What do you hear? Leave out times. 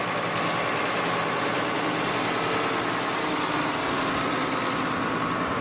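Farm tractor's engine running steadily as the loader tractor handles round hay bales.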